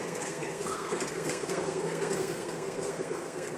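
Large cat exercise wheel turning under several running kittens: a steady rolling rumble with light clicking rattles.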